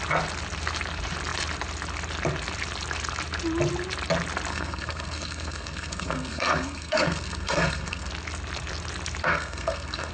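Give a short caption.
Coconut milk sauce simmering in a frying pan with a steady sizzle.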